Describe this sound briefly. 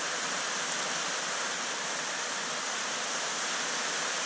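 Heavy rain falling steadily onto corrugated metal roofs.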